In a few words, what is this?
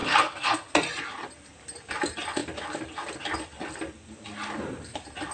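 spatula stirring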